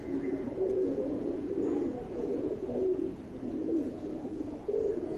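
Domestic pigeons cooing steadily, several low burbling calls overlapping one another.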